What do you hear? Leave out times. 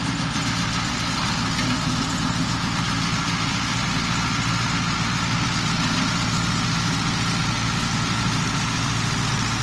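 Tractor engines running steadily at a distance over a constant hiss.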